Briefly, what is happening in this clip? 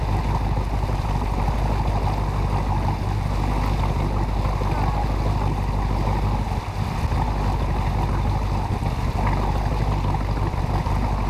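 A 1976 ski boat's engine runs at low speed under wind and water rush.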